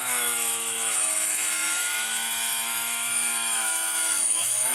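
Harbor Freight 2-inch mini cut-off saw running with a high motor whine while its blade cuts into an epoxy resin rod; the pitch sags as the blade bites under load and picks back up, dipping again about four and a half seconds in.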